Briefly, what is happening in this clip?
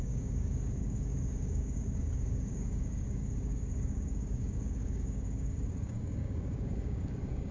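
Inside the cockpit of a Diamond DA40 TDI single-engine turbo-diesel light aircraft on short final: steady low engine and propeller drone.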